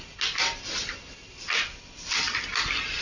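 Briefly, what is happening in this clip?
Light, irregular clicks and paper rustles, about ten in all, as felt-tip markers are uncapped and handled and a large sheet of chart paper is moved about on a glass-topped table.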